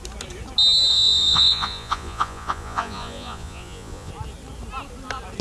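Referee's whistle: one steady, high blast about a second long, starting about half a second in, signalling a dead-ball restart. A quick run of sharp clicks follows, about four a second.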